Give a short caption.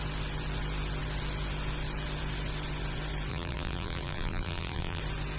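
Steady hiss with a low mains hum underneath, unchanging throughout and with no other sound: the noise floor of an old film soundtrack transfer.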